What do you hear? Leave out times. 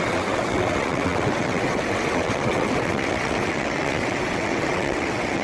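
Waterfall rushing, whitewater pouring over rocks and down a narrow rocky channel in a loud, steady rush.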